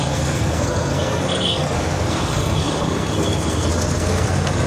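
Steady engine and road noise of a vehicle riding through town traffic among motorbikes, its low engine hum shifting slightly in pitch.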